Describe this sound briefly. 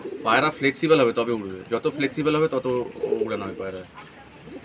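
Domestic pigeons cooing repeatedly.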